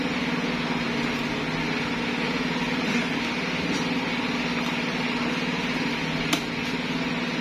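Steady mechanical hum of a running motor, with one sharp knock about six and a half seconds in.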